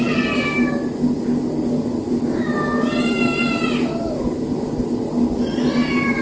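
Kittens meowing: three drawn-out, high-pitched meows, each about a second or more long, the second about halfway through and the third near the end, over a steady low hum.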